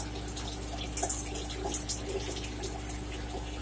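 Close-up wet eating sounds of a jumbo shrimp being pulled from its tail shell and eaten: scattered smacks, slurps and small clicks over a steady low hum.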